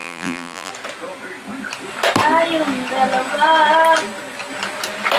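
A Nerf foam-dart blaster goes off with a sharp click a little under 2.5 s in, and another click comes near the end as it is handled. In between, a child's voice makes a wordless sound for about two seconds.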